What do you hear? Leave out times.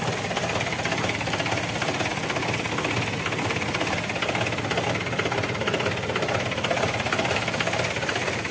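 Diesel engines of a backhoe loader and a farm tractor running steadily.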